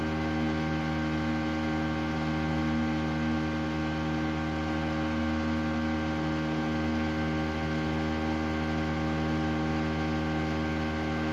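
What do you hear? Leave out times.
25-horsepower outboard motor running steadily at constant throttle while the boat cruises, its pitch unchanging, with the rush of the wake mixed in.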